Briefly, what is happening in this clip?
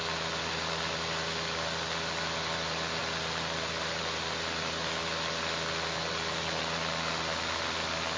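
Wall-mounted exhaust fan starting up.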